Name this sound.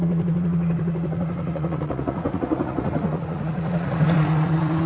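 helicopter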